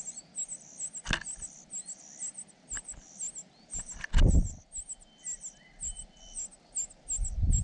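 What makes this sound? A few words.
nestling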